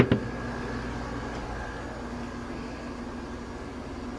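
Steady background hum with a faint high whine, broken just after the start by two sharp knocks.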